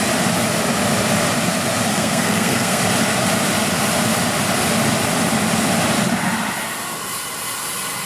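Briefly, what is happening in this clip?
Victorian Railways K-class steam locomotive K163 standing in steam, venting steam with a loud, steady hiss.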